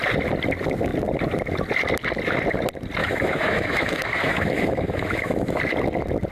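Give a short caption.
Choppy seas washing and splashing over the deck of a Wilderness Systems Tempest 170 sea kayak, a steady loud rush of water. Spray and drops strike close to the microphone in frequent sharp taps, with some wind on the microphone.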